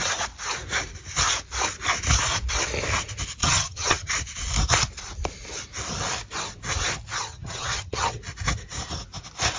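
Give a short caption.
Stroup puukko knife blade shaving a wooden stick.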